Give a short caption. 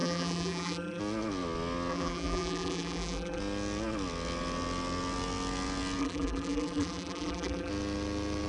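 Motorcycle engine running under way, heard from the rider's position.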